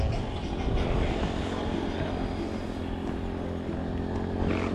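A motor running steadily, with an even, pitched hum.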